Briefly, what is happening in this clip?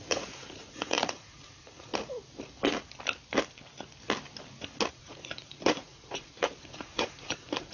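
Close-up eating sounds of a chocolate-glazed, jam-filled doughnut being bitten and chewed.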